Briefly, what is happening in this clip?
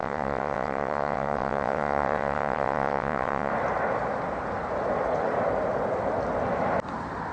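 Shallow river running over stones.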